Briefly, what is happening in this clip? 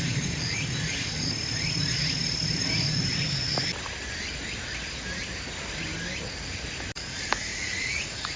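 Singing insects trilling steadily in high continuous tones over a faint low rumble. The background shifts abruptly a few times.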